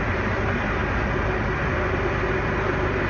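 A yacht's engine running steadily under way: a constant drone with a steady pitched hum and no change in speed or pitch.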